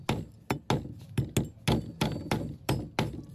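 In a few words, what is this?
chopping knife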